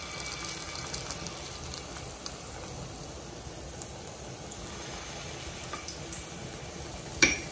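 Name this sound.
frying pan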